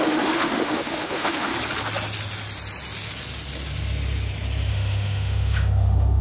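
Garden hose with a high-pressure nozzle spraying water onto asphalt to rinse off soap, a steady hiss that cuts off suddenly about five and a half seconds in. Under it, a low engine rumble rises from about one and a half seconds in and grows stronger toward the end.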